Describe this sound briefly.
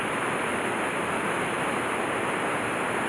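Steady rushing of a stream's flowing water, an even noise that does not change.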